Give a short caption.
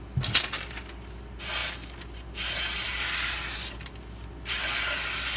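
Freshly sharpened Emerson A100 folding knife (154CM steel) slicing through a printed paper flyer: a series of hissing cutting strokes of varying length, some long and smooth, others short. It is a paper-cutting test of the new edge.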